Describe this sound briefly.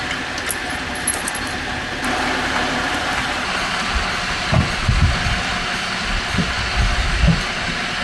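Scattered clicks, clacks and knocks of plastic traction recovery boards being handled and clipped onto a truck's bed rack, over a steady outdoor hiss.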